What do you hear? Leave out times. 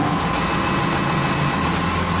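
LiuGong wheel loader's diesel engine running as the machine is worked.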